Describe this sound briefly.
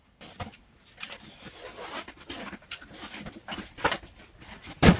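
A hand mat cutter drawn along a straightedge through mat board, a scratchy scraping, amid clicks and knocks from the ruler and board being handled.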